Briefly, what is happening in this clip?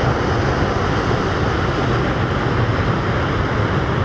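Muddy high water pouring over a low concrete dam into whitewater, a steady rushing of water.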